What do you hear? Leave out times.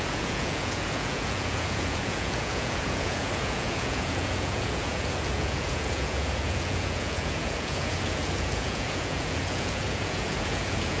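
Heavy rain falling steadily on paving and grass, a continuous even hiss with an uneven low rumble underneath.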